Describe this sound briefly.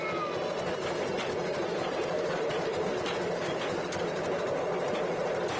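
Diesel engine of a train running steadily, heard from aboard as the train rolls slowly along the tracks.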